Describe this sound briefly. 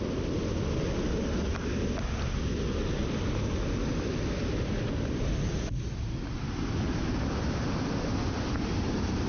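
Mountain stream in spate, white water rushing over boulders: a loud, steady roar close by.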